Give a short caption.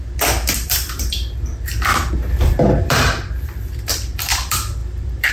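Eggs being cracked one after another into a glass measuring cup: a series of short, sharp cracks and taps of shell at uneven intervals.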